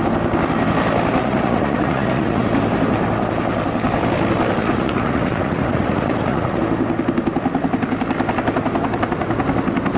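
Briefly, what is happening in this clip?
Bell 212 helicopter hovering low, its two-bladed main rotor beating in a fast, steady rhythm over the running of its twin turboshaft engines, with a faint high steady whine.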